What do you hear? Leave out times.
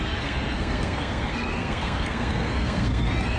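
Downtown street ambience: a steady rumble of traffic.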